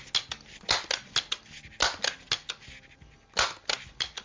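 Crosman 1400 multi-pump .22 air rifle being pumped: a sharp clack from the forearm pump lever about once a second, with lighter clicks between strokes.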